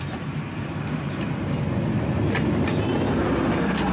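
Light metallic clicks and rattles of a saw chain being handled as it is threaded onto a chainsaw guide bar, over a low rumble that grows louder in the second half.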